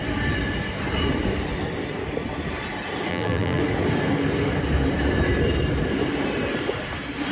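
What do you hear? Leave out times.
Intermodal container freight train passing at close range.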